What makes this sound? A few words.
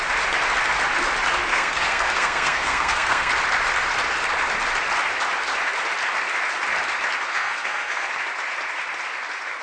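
audience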